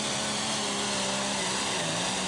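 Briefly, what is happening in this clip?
Super Stock pulling tractor's alcohol-burning engine running flat out under load while pulling the sled. The note is loud and steady.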